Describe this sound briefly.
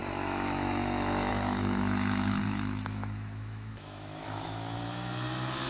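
Enduro motorcycle engines revving hard on a trail, pitch climbing and dropping back again and again as the riders work through the gears, swelling louder as bikes come close and go by, one after another.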